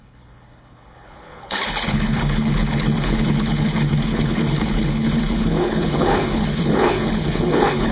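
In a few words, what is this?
motorcycle engine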